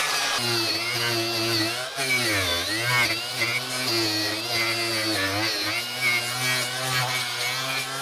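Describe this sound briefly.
Angle grinder with a wire cup brush running, scrubbing rust, old tar and tape off a metal roof seam and its screw heads.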